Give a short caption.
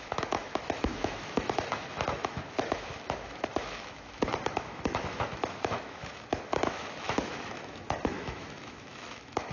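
Fireworks going off.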